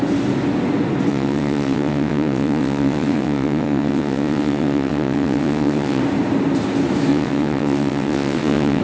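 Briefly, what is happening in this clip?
Steel coil slitting line running.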